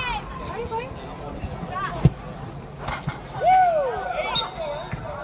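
Youth soccer players shouting and calling out during play, with one sharp thud of a soccer ball being kicked a little under two seconds in, the loudest sound in the stretch. A louder rising-and-falling shout follows about a second later.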